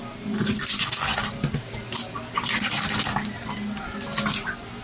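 Vinegar being poured from a plastic bottle through a plastic funnel into an empty plastic bottle, in two pours of about a second each, with a few light clicks between and after them.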